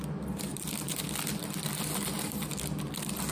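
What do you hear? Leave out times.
Paper-wrapped takeaway lunch bag handled close to the microphone, crinkling and crackling in an irregular run, over a steady low hum.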